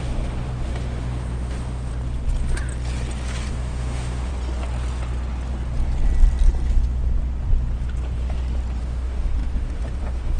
Pardall Rd, Goleta, CA, USA - Pardall Tunnel
Passing (walking) through Pardall tunnel and entering campus during the late afternoon on a Tuesday. First you can hear the sounds of bikes & people conversing throughout the tunnel. Once out of the tunnel, you can hear the sidewalk to the left of the bike paths, which consist of students walking or on skateboards. This is where the social life of IV transitions into the student life of UCSB.
Santa Barbara County, California, USA